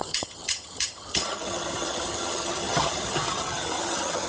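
Handheld propane torch being lit: a quick run of about five sharp clicks, then the steady hiss of the gas flame burning.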